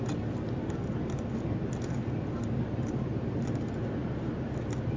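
Metal quill pen nib making small irregular ticks and scratches on a glass sheet as short strokes are drawn in enamel paint, over a steady low hum.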